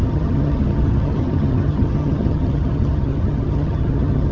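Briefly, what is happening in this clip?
Steady road noise of a car being driven, with a heavy low rumble.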